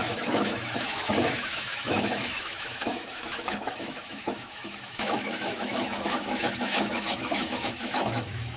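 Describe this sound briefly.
Spice paste sizzling in hot oil in a metal kadai while a metal spatula stirs and scrapes it, with frequent clicks of the spatula against the pan. The masala is being fried down until the oil separates.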